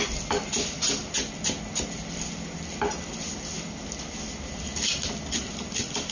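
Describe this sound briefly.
Kitchen knife chopping on a thick wooden chopping block: many sharp strikes in quick, irregular runs as fresh turmeric, galangal and ginger are diced small.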